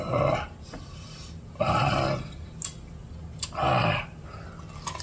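A man breathing out hard three times through the mouth while eating very spicy sauce-covered fried chicken, the last breath with a low groan, a reaction to the heat of the sauce. A single sharp click comes between the second and third breaths.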